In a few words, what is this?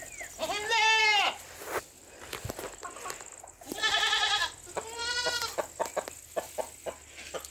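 chicken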